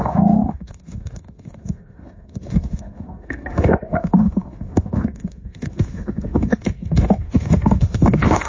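Muffled underwater rumbling and thudding of water moving around a submerged phone's microphone, in uneven surges near the start, around three and a half seconds in and again toward the end.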